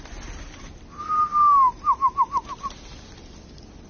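A man whistling: one long clear note that slides down in pitch at the end, then a quick run of short falling whistles.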